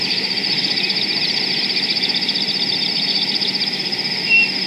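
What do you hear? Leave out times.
Scattered short bird chirps and whistled notes, often in pairs.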